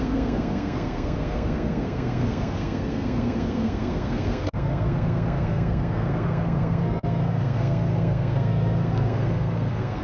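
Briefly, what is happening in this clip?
Steady low hum of a cruise ship's machinery under a rush of wind on an open deck.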